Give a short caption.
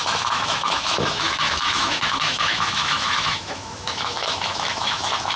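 Plastic fork stirring a watery mix of glue and water in a bowl, with quick small scrapes and clicks against the bowl.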